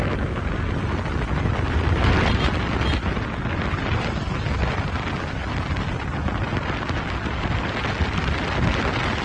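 Steady wind rushing over the microphone of a moving motorcycle, a dense low rumble of air and road noise with no pauses.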